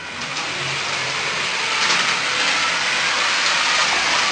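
Two Lego 9V trains running on 9V track: wheels rattling over the rails and motors running give a steady, even rattling hiss. It grows louder over the first couple of seconds as the trains get moving, then holds steady.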